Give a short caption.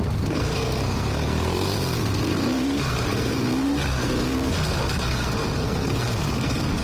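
Off-road quad bike engine running while riding a dirt trail, its pitch repeatedly rising and falling with the throttle over a steady low drone.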